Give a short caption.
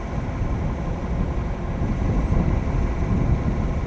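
Wind buffeting an open microphone with a steady low rumble, over the wash of choppy sea against a seawall.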